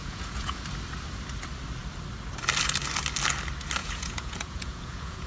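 Sandwich wrapper crinkling as it is unwrapped, with a dense burst of rustling about two and a half seconds in, over a low steady rumble.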